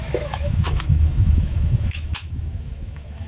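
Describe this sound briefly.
A string of short, sharp clicks, about nine in all, spaced irregularly over a low background rumble.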